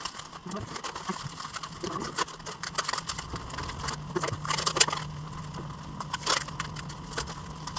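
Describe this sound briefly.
Thin black plastic seed-cell trays being scooped through and pressed into loose potting soil in a plastic tote: scattered plastic clicks, scrapes and soil rustling.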